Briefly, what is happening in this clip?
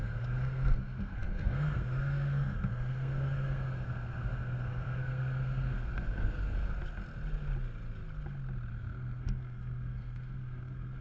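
Ski-Doo snowmobile engine running at low revs, with several short revs up and back down.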